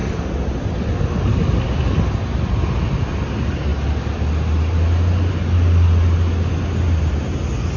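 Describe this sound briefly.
City street traffic noise: cars and buses passing on a busy avenue, with a steady low rumble that swells at times.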